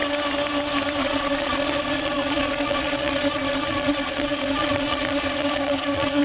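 A horn in the stadium stands held on one long, steady note, over the noise of the football crowd celebrating a goal. The note wavers briefly near the end.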